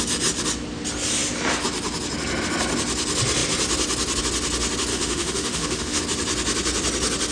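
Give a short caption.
Graphite pencil rubbing on sulphite paper in rapid, even vertical blending strokes.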